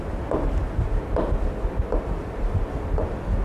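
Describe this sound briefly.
Pen tip tapping and sliding on the glass of an interactive touchscreen display as words and arrows are written: irregularly spaced short clicks, about a dozen, over a low steady rumble.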